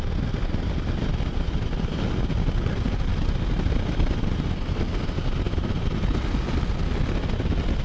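Can-Am Spyder three-wheeled motorcycle cruising at steady speed: a continuous, even mix of engine and wind rush at the handlebar-mounted camera, heaviest in the low end.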